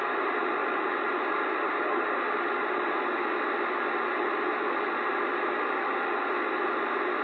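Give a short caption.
Bearcat CB radio receiving on AM channel 28.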